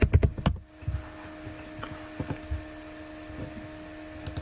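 Computer keyboard typing: a quick run of keystrokes in the first second. After that comes a faint steady electrical hum with a few soft clicks.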